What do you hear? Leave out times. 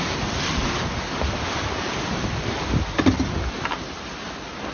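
Water rushing and splashing along the hull of a NEO 350 sailing yacht under way, with wind buffeting the microphone.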